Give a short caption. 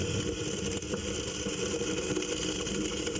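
A steady, unchanging mechanical drone with a constant hiss.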